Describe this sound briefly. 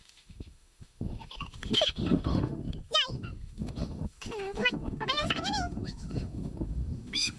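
Wind rumbling on the microphone in an open field.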